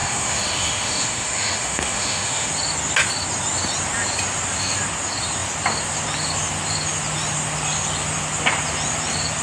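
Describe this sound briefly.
Insects chirping in the grass.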